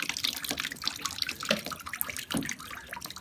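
Water draining from wet paper-and-sawdust pulp through a perforated steel briquette-press cylinder, dripping and splashing irregularly into the tub below.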